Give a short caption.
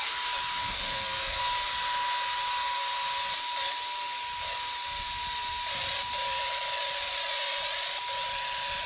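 Electric paint sprayer running with a steady whine and airy hiss while spraying thinned primer onto a bookcase.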